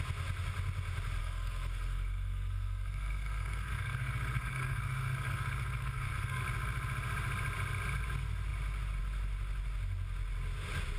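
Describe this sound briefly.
Wittman Tailwind light aircraft's piston engine and propeller running steadily under power, with a continuous rush of airflow noise.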